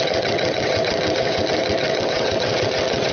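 New-Tech GC-0303 walking-foot industrial sewing machine, driven by its servo motor, stitching steadily through over ten layers of canvas. The needle strokes come as a rapid, even run of ticks.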